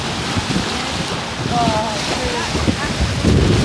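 Water rushing along the bow of a boat under way, with wind buffeting the microphone and a louder gust of water and wind near the end. A few short, high gliding squeaks come about halfway through.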